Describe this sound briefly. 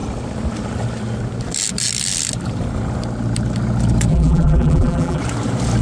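Evinrude 115 outboard motor running steadily, a low hum that swells and eases.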